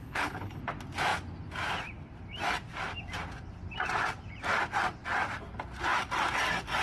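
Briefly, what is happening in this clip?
Sandpaper rubbed by hand over a painted, weathered fence-board sign to scuff and distress the finish.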